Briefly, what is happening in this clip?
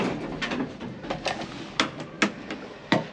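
A series of irregular sharp knocks and clacks of hard objects, about ten.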